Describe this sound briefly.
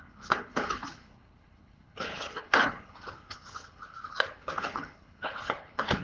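A deck of tarot cards being shuffled and handled by hand: irregular clusters of short card flicks and slaps.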